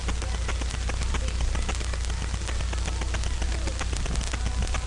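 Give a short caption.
Small dog playing with a plush toy on bedding: a dense patter of small clicks and rustles from its mouth, paws and collar tag, over a steady low hum.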